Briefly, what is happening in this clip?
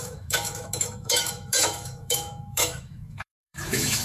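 A steel utensil clinking and scraping against a hammered stainless-steel pan as it stirs and breaks up jaggery lumps melting in liquid, many sharp clicks over a steady low hum.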